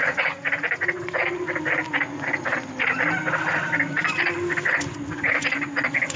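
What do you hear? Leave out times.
Frogs croaking: many short, rapid calls overlapping in quick irregular succession, over a lower wavering drone.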